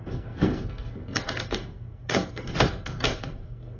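Irregular sharp clicks and knocks, some in quick clusters of three or four, over a steady low hum.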